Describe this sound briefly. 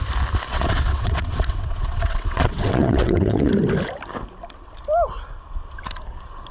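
Water-slide splashdown.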